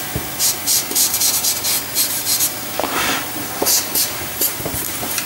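Marker tip scratching over paper in a series of short, quick strokes, shading in an area of a drawing.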